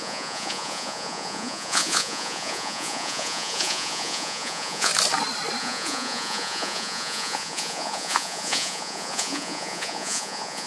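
Steady forest ambience with a high insect drone and a few short clicks and rustles. The loudest clicks come about one and a half and five seconds in.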